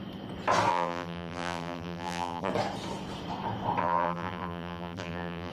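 Metal spoon stirring thick gravy in a steel pot: a few faint scrapes and clicks of the spoon against the pot, with soft wet mixing sounds between them.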